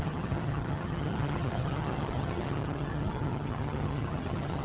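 Wind buffeting the microphone in uneven low rumbles, over a steady rushing hiss.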